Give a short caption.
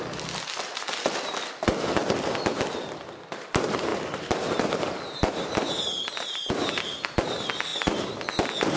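Firecrackers going off in irregular sharp bangs and crackles over the steady noise of a large street procession crowd.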